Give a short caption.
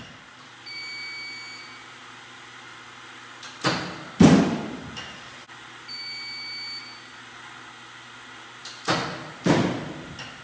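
Sports Tutor HomePlate Triple three-wheel pitching machine delivering balls at intervals, set to 75 mph: a short high tone.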